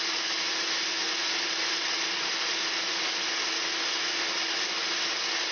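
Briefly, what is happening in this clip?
Countertop blender motor running steadily at full speed, grinding dry sorghum grain (tieng): a constant whirring hum with a dense rattling hiss of grain above it.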